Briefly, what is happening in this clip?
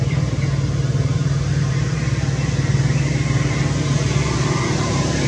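An engine running steadily, a low even hum with no change in pace.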